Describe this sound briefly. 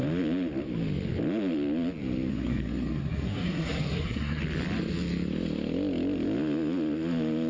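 Motocross bike engine heard from a helmet-mounted camera, revving up and down again and again as the rider accelerates, shifts and backs off around a dirt track.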